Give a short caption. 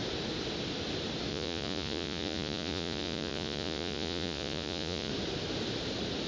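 Water pouring steadily over a low concrete weir, an even rushing.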